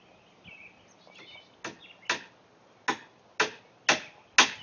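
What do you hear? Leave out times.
Hammer driving nails into the wooden framing of a small barn.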